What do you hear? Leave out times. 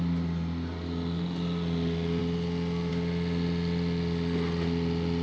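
Volvo wheeled excavator's diesel engine running steadily while the machine dumps its bucket and swings its arm.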